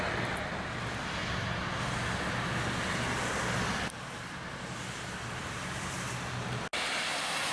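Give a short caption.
Road traffic noise from cars on wet, snowy roads: a continuous hiss of tyres and engines.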